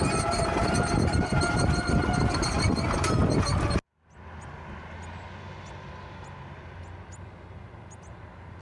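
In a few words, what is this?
vehicle engine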